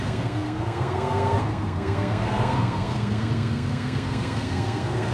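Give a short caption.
Demolition derby cars' engines revving over a steady low running drone, with several overlapping revs climbing in pitch.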